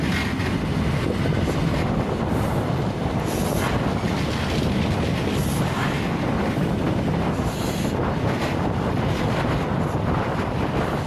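Sleeper train running along the line: a steady rumble of wheels on rails with wind noise, and a few brief high-pitched squeals.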